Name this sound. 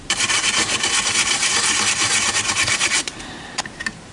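toothbrush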